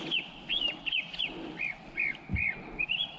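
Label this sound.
songbird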